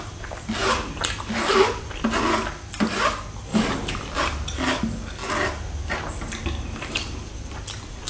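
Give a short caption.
Close-miked chewing of chicken biryani eaten by hand.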